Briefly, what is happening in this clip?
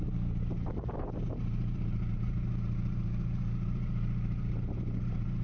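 Steady low drone of a ferry's engine, with brief higher sounds rising above it now and then.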